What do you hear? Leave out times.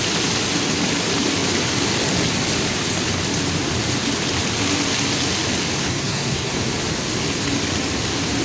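Steady rain falling on grass and leafy plants: an even, unbroken hiss.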